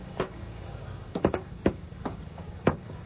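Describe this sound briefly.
Large knife chopping cobia into chunks on a thick wooden cutting block.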